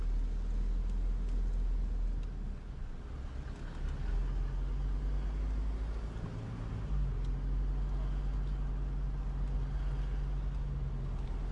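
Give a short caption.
A vehicle engine running: a steady low rumble.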